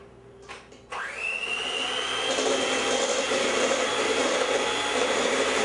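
Electric hand mixer switched on about a second in: its motor whines up in pitch, then runs steadily as the beaters mix the liquid key lime pie filling in a metal bowl.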